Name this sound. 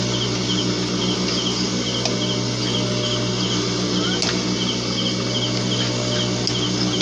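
hum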